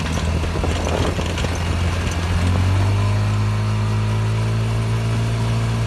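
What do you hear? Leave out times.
Go-kart engine running while driving along.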